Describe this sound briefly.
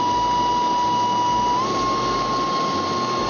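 Makita cordless leaf blower running at high power: a steady high whine over a rush of air.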